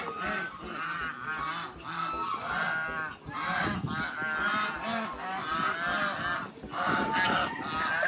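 A flock of domestic waterfowl calling continuously, many overlapping voices at once.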